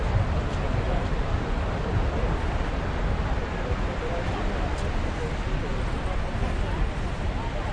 Kontxa Pasealekua, Donostia, Gipuzkoa, Espagne - CABINE ROYALE
CABINE ROYALE ST SEBASTIEN front of the océan
Captation ZOOM H6